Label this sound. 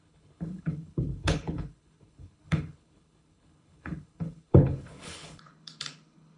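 crossbow parts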